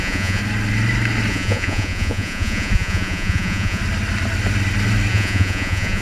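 ATV engine running steadily while the quad rides over a rocky, wet trail, with small rises and dips in its level.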